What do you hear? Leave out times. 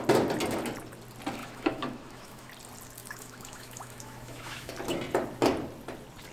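Croquettes deep-frying in hot oil in a commercial steel fryer, sizzling steadily over a low hum. A wire mesh skimmer basket knocks and clanks against the fryer's steel many times, sometimes in quick runs of five or six knocks, as the fried croquettes are lifted out.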